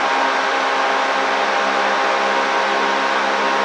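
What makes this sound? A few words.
fan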